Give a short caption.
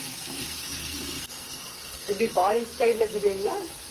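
Steady hissing kitchen cooking noise.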